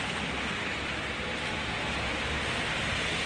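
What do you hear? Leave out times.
Road traffic: motor vehicle engines running and passing, their engine notes rising and falling.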